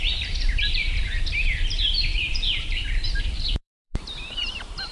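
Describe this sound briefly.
Ospreys calling at the nest: a long run of rapid, high, piping chirps that goes on almost without a break.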